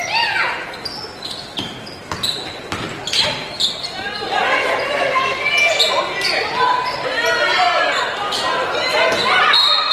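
Basketball bouncing on a hardwood gym floor during play, with repeated sharp thuds, amid players' and spectators' voices echoing in a large gym; the voices grow louder about halfway through.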